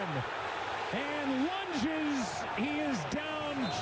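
Television broadcast commentary: a play-by-play announcer's voice over steady stadium crowd noise.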